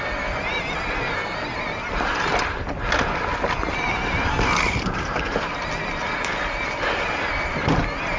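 Electric mountain bike riding down a dirt trail: steady tyre and chassis rattle, with sharp knocks as it hits bumps and roots, the loudest about seven and a half seconds in.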